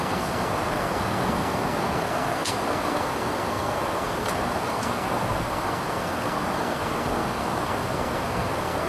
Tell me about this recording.
A recording made outside of an apartment on a beautiful, windy fall day. The recording includes leaves being blown about, nuts falling from trees, wind chimes, and, of course, vehicles driving through/past the neighborhood. The recording was made using a laptop, audacity, and a Samson Go mic, plus whatever wind protection I was using (probably no more than a simple pop filter, but I can't remember at this point). Recorded in mono.